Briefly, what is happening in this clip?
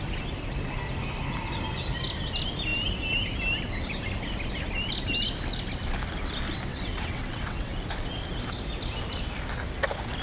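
Riverside ambience at dusk: birds chirping in short repeated groups of two or three notes over a steady low hiss.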